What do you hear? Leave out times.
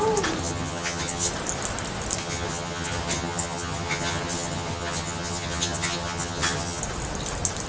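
Steady rain falling, with many separate drops ticking close by at irregular moments.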